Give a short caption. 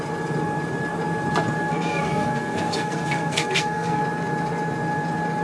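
Sole treadmill running, its motor giving a steady whine over the hiss of the moving belt.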